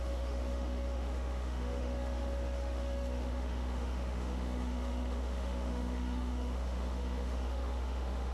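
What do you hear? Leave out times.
An engine running steadily at a low, even speed.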